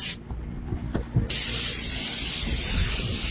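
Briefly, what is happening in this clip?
Airless paint sprayer spraying steel primer undercoat from its gun tip onto a corrugated steel roof.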